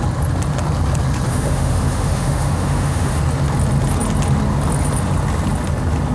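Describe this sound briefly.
Inside a moving car: steady low rumble of engine and tyres on rough, partly cobbled road.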